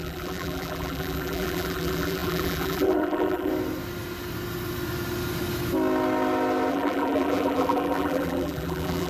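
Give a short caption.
Multi-chime air horn of the lead diesel locomotives on a loaded coal train, sounded in five blasts (long, short, long, short, long), warning at a grade crossing. Between blasts the locomotives' diesel engines and the train rumble steadily, growing louder as they approach.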